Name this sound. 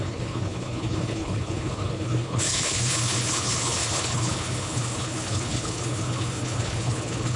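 frying food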